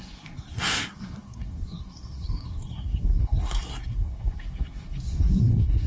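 Two short breathy sips of hot coffee from an enamel camp mug, about half a second in and about three and a half seconds in, over a steady low wind rumble on the microphone that grows toward the end. Faint marsh bird chirps and a brief pulsed call sound in between.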